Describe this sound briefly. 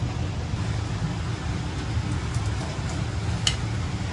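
Steady low rumble of a restaurant kitchen's running equipment, with a few sharp clinks of kitchenware.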